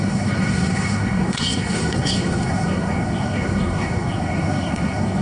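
Pliers and fish being handled: one sharp click about one and a half seconds in and a fainter one near the end, over a steady low hum, with faint bird chirps.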